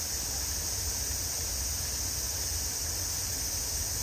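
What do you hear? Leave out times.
Steady chorus of summer cicadas, an even high-pitched hiss that never changes, with a low rumble underneath.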